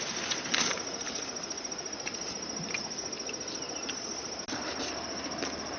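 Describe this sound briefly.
Steady, high-pitched insect trill, rapidly pulsed and unbroken, with leaves rustling now and then.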